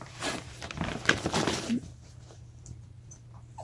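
A capuchin monkey rummaging inside a glossy gift bag: crinkling rustles through the first two seconds, mixed with a few faint short squeaks from the monkey. After that it goes quieter, with scattered small rustles and one more faint squeak near the end.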